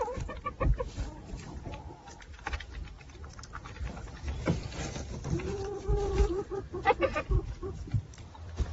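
Silkie chickens clucking softly with short calls, and one longer drawn-out call about five and a half seconds in.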